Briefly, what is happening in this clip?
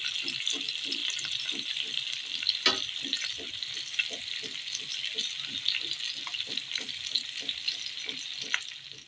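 Seekh and chapli kababs shallow-frying in oil on a grill pan: a steady sizzle full of small spitting pops.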